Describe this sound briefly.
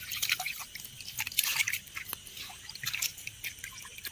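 Water splashing and dripping as a hand scoop net is swept and lifted through shallow pond water.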